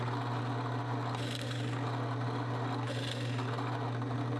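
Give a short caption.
A 12-inch Ryobi benchtop drill press running with a steady motor hum while a Forstner bit bores a row of holes into a board, each to the depth set on the depth stop.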